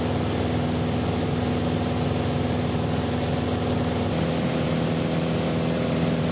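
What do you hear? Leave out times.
Piston engine and propeller of a light aircraft droning steadily in cruise, heard inside the cabin.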